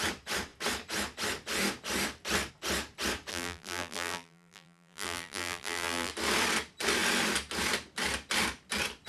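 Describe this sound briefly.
Cordless impact driver hammering as it turns a scissor jack's screw through a shop-made quarter-inch hex-shank adapter, in fast even strokes. There are two runs.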